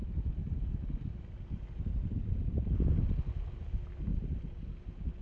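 Wind buffeting the microphone: a gusty low rumble that swells near the start and again a little past the middle, with a faint steady hum underneath.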